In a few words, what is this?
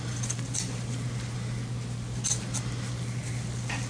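scissors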